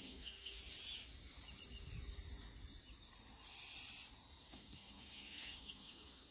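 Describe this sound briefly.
A steady, high-pitched chorus of insects trilling.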